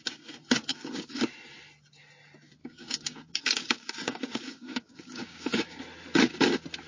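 A car key scraping and slitting the tape on a package, with irregular scratches, clicks and crinkles, over a faint steady low hum.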